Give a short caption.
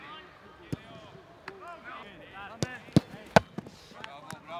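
Footballs struck hard in a shooting drill: many sharp thuds at irregular intervals. Players' voices and shouts run between them.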